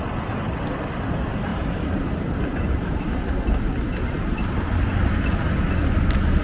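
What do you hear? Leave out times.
City street traffic heard from a bicycle: cars and buses passing on a boulevard, with a steady low rumble underneath.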